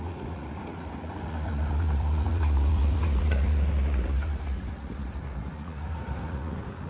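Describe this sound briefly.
A motor vehicle passing close by.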